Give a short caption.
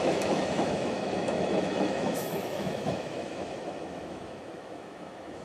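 Container freight train running past on the main line: the wheels of the container wagons rumble and clatter over the rails, with a few sharp clacks.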